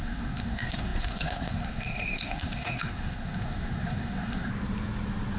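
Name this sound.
computer keyboard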